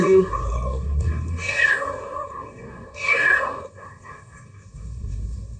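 A cat meowing several times, each meow about half a second long.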